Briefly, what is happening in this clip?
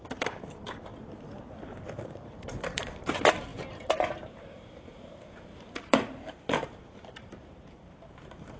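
Skateboards on concrete: wheels rolling, broken by sharp clacks of boards popping and landing several times.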